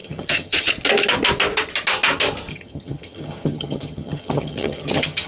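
Rapid airsoft gunfire: a quick, even run of about fourteen sharp cracks over two seconds, followed by softer scattered knocks.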